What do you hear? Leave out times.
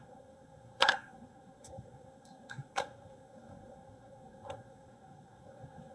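Computer mouse being clicked.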